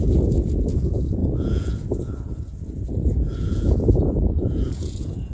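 Low wind rumble on the microphone, with light handling noise from a gloved hand turning a muddy find.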